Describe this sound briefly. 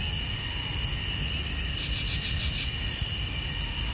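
Night chorus of crickets: a steady, high, fast-pulsing trill.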